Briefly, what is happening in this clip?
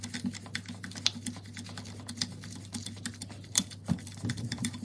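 A screwdriver driving small screws into a Makita drill's trigger switch and plastic handle housing: a run of light, irregular clicks and ticks of the bit and parts.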